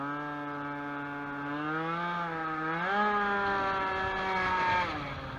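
Two-stroke engine of a Baotian Falcon 50R scooter, tuned with a Stage6 Racing high-end kit, accelerating hard from a standstill. The revs jump up at once, hold, climb again about two and a half seconds in, then fall away about four and a half seconds in.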